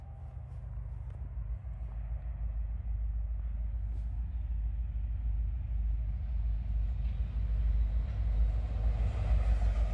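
Two CN EMD diesel freight locomotives, an SD75I and an SD70M-2 with 16-cylinder two-stroke 710 prime movers, approaching and passing. Their deep engine rumble grows steadily louder, and wheel and rail noise rises near the end as the lead unit goes by.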